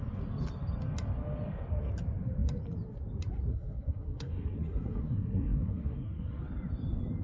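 Wind buffeting the microphone outdoors, a steady low rumble, with a few faint sharp clicks.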